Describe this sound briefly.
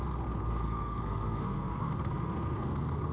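Motorcycle engine running while riding, its pitch rising and falling as the throttle opens and closes.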